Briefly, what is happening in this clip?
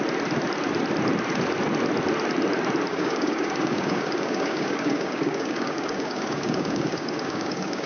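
Miniature live-steam locomotive running under way, double-headed: a steady rapid chuffing from the exhaust, with the running gear and wheels rattling along the rails.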